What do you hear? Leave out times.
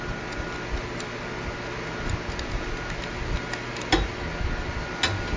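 A steady hum and hiss with a faint high steady tone, broken by scattered light clicks and a few dull knocks.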